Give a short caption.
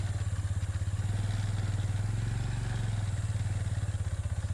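Motorcycle engine running steadily while riding over a rough, rocky dirt track.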